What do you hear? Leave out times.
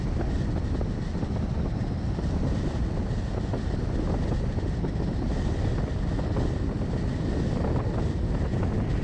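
Steady low rumble of a vehicle driving at road speed, tyre and wind noise, with wind buffeting the microphone.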